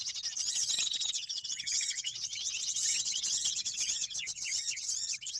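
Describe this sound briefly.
Dense, loud chorus of many small songbirds chirping and twittering without pause.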